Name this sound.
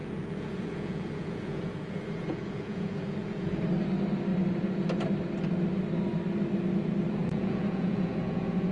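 tractor engine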